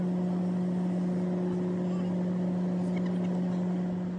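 Jet airliner cabin noise in flight: a loud, steady drone of engines and airflow with a constant low hum, fading out near the end.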